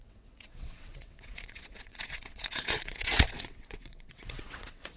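Foil wrapper of a Topps Chrome Sapphire Edition baseball card pack crinkling and being torn open. The tearing builds over about a second and ends in a sharp rip about three and a half seconds in.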